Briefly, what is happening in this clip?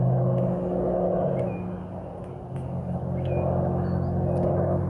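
Distant aircraft engine droning steadily overhead.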